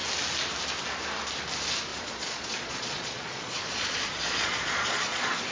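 Water spraying from a garden hose onto a dog's coat and the wet asphalt under it, a steady hiss of spray.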